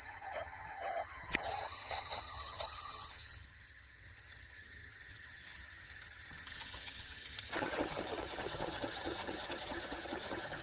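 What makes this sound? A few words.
toy steam engine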